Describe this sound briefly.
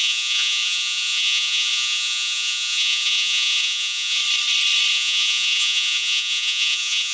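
Homemade bench disc sander running, with a small piece of wood held against the spinning sanding disc: a steady high whir mixed with the scratch of abrasive on wood.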